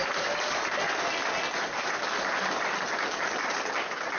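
An audience applauding, the clapping thinning out and dying away near the end.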